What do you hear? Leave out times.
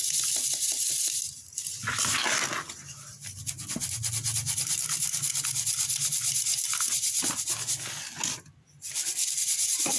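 Crumbled sand-and-cement lumps rubbed by hand against the wire mesh of a round metal sieve, sifting the powder through.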